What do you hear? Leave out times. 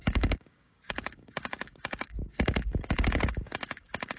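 Blank-firing machine guns rattling off rapid bursts of automatic fire, one burst after another.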